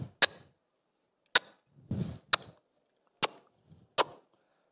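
Several sharp clicks and knocks, irregularly spaced, from a saddle and tack being handled.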